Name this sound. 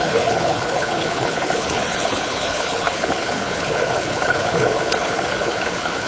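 scuba bubbles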